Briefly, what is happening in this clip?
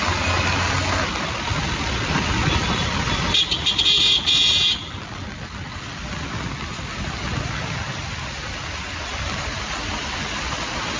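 Motorcycle on the move in traffic: steady engine, tyre and wind noise.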